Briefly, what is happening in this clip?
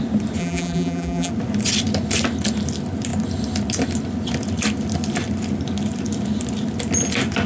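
Sticky blue glue slime being kneaded and stretched by hand on a plastic sheet as activator is worked in.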